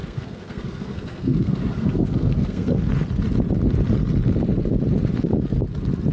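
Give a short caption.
Wind buffeting the microphone of a camera moving along with an electric unicycle.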